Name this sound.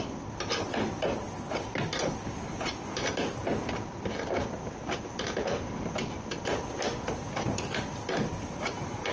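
spanner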